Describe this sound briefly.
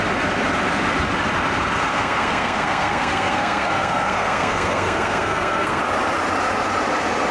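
Diesel locomotive hauling a train of coaches past along the platform: steady engine rumble and wheel-on-rail noise, with a faint tone that glides a little in pitch as the locomotive passes.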